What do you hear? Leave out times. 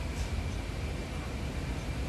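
City transit bus running, heard from inside the cabin: a steady low rumble of engine and road, with a faint steady high whine.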